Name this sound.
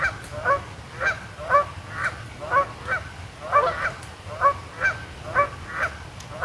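goose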